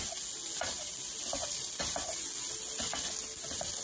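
Mild Italian sausage sizzling steadily in a preheated Ninja NeverStick nonstick sauté pan, with a few scattered taps and scrapes of a wooden spatula breaking the meat up against the pan.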